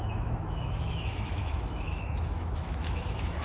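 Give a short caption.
Woodland ambience.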